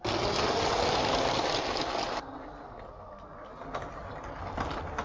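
A small electric Lego train motor and plastic wheels running on plastic track. The motor whine rises in pitch for the first couple of seconds, then drops suddenly to quieter running with a few sharp clicks.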